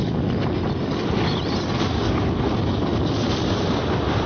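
Wind rushing over the microphone and road noise from a vehicle moving along a paved highway, a steady dense rumble; it drops out briefly near the end.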